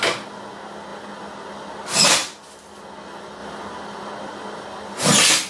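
A small click, then two short, loud rasping bursts about three seconds apart, from work on a metal ball-bearing drawer slide being fitted inside a wooden kitchen cabinet base. A steady low hum runs underneath.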